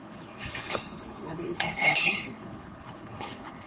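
A metal spoon scraping and clinking against a stainless steel bowl as carrot rice is spooned into it, in a few separate strokes, the loudest about two seconds in.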